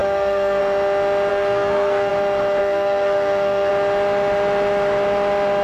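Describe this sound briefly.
Multiplex Shark RC airplane's motor and propeller heard from the camera on board the plane: a loud, steady whine holding one pitch, the plane cruising at constant throttle.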